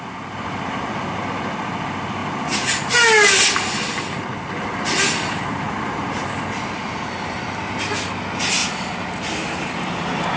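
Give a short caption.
Diesel semi truck backing a trailer.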